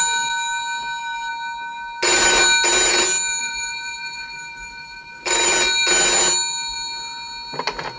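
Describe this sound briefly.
Bedside rotary telephone bell ringing in the British double-ring pattern.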